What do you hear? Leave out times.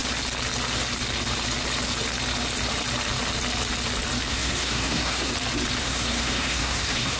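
Cod fillets frying in hot oil in a pan: a steady sizzle with fine crackling from the bubbling oil.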